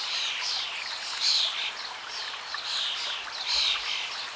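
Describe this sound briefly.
A stream flowing steadily.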